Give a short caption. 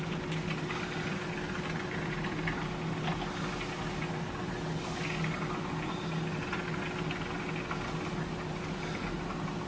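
Soft hiss and sputter of canned expanding spray-foam insulation being sprayed into the gap around a window frame, over a steady low hum in the room.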